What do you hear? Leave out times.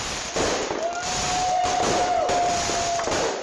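Aerial fireworks going off close by: a dense, continuous crackling and popping of bursting shells.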